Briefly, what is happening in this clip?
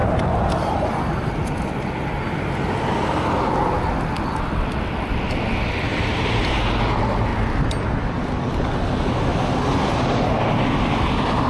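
Road traffic passing close by, cars swelling up and fading away several times.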